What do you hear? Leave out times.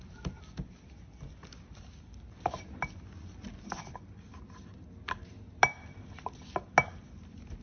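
Stainless-steel rolling pin rolling dough flat on a wooden board, clicking and knocking against the board at irregular intervals, a few knocks with a short metallic ring. A steady low hum runs underneath.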